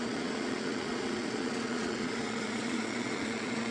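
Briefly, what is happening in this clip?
Diode laser engraver cutting at full power: a steady hum with a hiss from its cooling fan and air assist.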